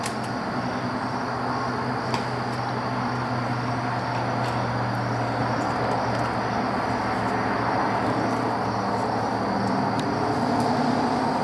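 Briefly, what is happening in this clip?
Crickets and other insects trilling steadily, over a low engine-like drone that slowly grows louder.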